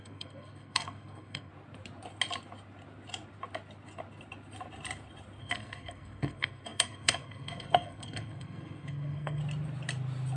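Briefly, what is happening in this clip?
Hands handling a metal desk-lamp shade and a ceramic lampholder while working the wire through, giving scattered light clicks and taps at an uneven pace.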